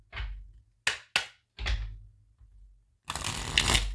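Tarot cards being handled and shuffled by hand over a desk: a few short rustling strokes, then a longer continuous rush of shuffling near the end.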